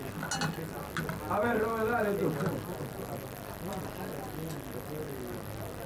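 Two sharp clicks about half a second apart, then about a second of a faint, indistinct voice in the background, over a low steady background hiss.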